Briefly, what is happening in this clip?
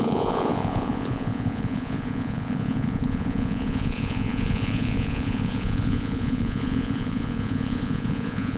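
Ride-on backyard-scale train running along its track, a steady mechanical drone of the locomotive and its wheels on the rails.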